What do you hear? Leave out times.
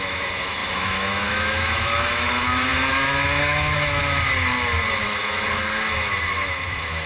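Two-stroke racing kart engine heard onboard at race speed, its pitch rising as it accelerates on the straights and falling as it slows into corners, several times over.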